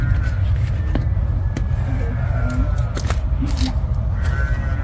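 Low rumble of wind on the microphone outdoors, with a few faint, distant high calls near the start and again near the end, and occasional small clicks.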